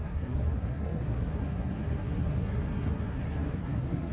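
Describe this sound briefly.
Steady low rumble of vehicle engines.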